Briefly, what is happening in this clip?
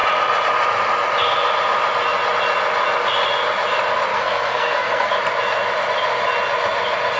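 HO-scale model diesel locomotives running, their engine sound played through a small onboard speaker.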